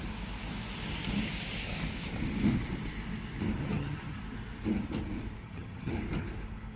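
Faun Variopress rear-loader garbage truck running at the kerb while its lifter holds a blue paper bin tipped over the hopper, the bin knocking irregularly as it is shaken empty.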